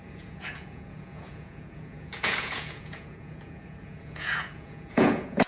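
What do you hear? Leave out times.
A metal spoon scraping a ceramic bowl and dropping thick batter onto baking paper in a tray: a few short scrapes.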